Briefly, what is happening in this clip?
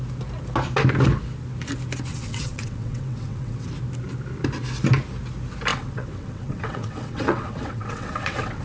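Scissors snipping now and then, with the light rustle and taps of cardstock being handled, as small scrap pieces of adhesive foam are cut and pressed onto the back of a paper circle.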